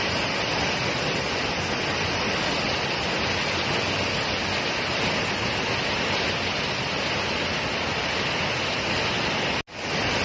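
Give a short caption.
Tall waterfall pouring into a plunge pool: a steady, dense rush of water noise.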